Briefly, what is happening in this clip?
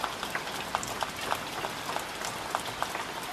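Steady rain falling: an even hiss of rain with many small drop ticks close by and a few louder single drips.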